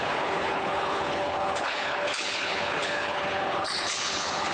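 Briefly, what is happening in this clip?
CNC angle steel punching line at work: repeated sharp metallic bangs and clanks at an uneven pace, over a steady machine hum with a held tone.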